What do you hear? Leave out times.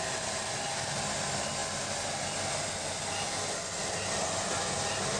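Steady turbine whine and rush from a parked Embraer 190 jet airliner, an even noise with a few held tones above it.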